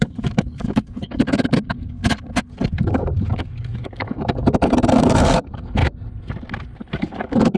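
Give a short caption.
Wrench and bolt work on steel: a dense, irregular run of clicks and scrapes as bolts are turned out.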